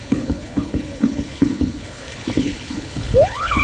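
Short soft knocks and thuds, several a second, from a plastic ball being kicked about and from feet on grass. Near the end, a child's high cry rises and falls in pitch.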